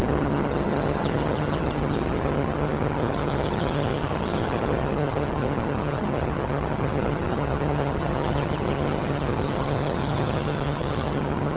Morasko Nature Reserve, forest clearing - april pressure
forest clearing submerged in the sound of strong wind whirring in the trees. withered leaves being blown around by the stronger gusts. some unsettling creaks nearby, thought it's a wild boar for a second.
Morasko Meteorite Nature Reserve project
Suchy Las, Poland, 13 April 2015, 11:30